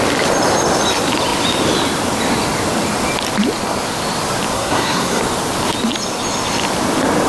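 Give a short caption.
Outdoor nature ambience: a steady hiss with small birds chirping briefly now and then, and a few faint ticks.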